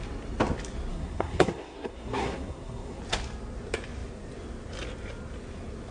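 Scattered light knocks and scrapes, the loudest about a second in, as thick soap batter is scooped with a plastic cup and pushed out into a lined wooden loaf mold.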